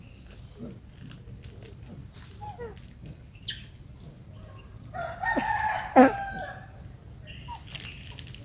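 A rooster crows once, a long pitched call a little past the middle, with faint clicks and rustles around it.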